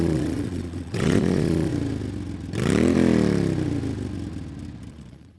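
Motorcycle engine revved three times, each rev rising quickly and falling away slowly; the last one dies away near the end.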